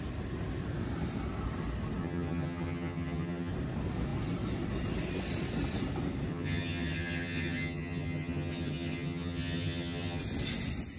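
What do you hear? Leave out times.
Freight cars rolling past on a curve: a steady rumble of wheels on rail.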